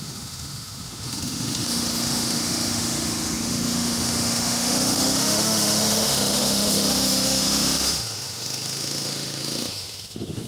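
250cc ATV quad bike engine running close by, getting louder from about two seconds in and loudest between about five and eight seconds, then dropping off sharply just after eight seconds.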